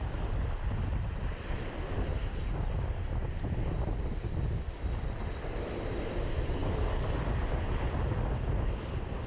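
Strong wind buffeting the microphone, with sea surf washing over it in a steady, noisy rush.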